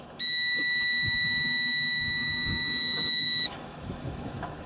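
Semi-truck dashboard warning buzzer sounding one steady high-pitched tone for a little over three seconds, then cutting off suddenly, as the ignition is switched on before the engine is started. A few light clicks come just before it.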